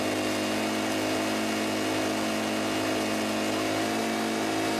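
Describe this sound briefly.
Scag V-Ride stand-on commercial mower running steadily at mowing speed with its blades engaged, the engine note even throughout.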